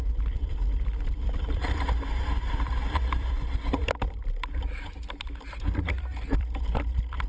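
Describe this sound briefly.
Steady wind rumble on a helmet-mounted camera's microphone while riding a cyclocross bike over grass and dirt, with a few sharp knocks from bumps in the course.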